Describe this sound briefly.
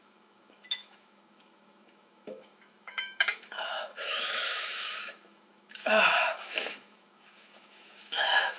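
A woman blows out hard through pursed lips and breathes heavily to cool lips burning from spicy noodles.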